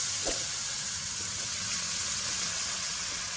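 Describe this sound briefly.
Baby shrimp, basil and spice paste sizzling hard as they hit a hot wok. The hiss comes on suddenly and fades slowly.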